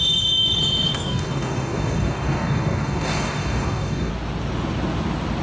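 Referee's whistle blown once, a short shrill blast of under a second, calling a foul that sends a player to the free-throw line. A steady background din of the gym hall runs underneath.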